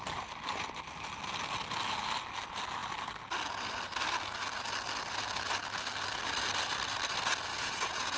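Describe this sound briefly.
A plastic toy aerial ladder fire truck is pushed along a rough, mossy stone ledge, its plastic wheels rolling with a steady grinding whirr. The sound shifts abruptly a few times.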